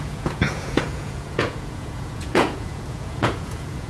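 A handful of sharp, irregular clicks or taps, about six in four seconds, the loudest a little past halfway, over a faint steady low hum.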